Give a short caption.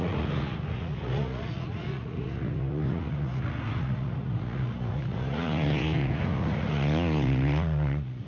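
Motocross dirt bikes racing, two or more at once, their engines revving up and falling off as the riders brake into and accelerate out of corners.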